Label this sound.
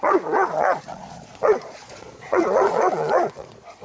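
dog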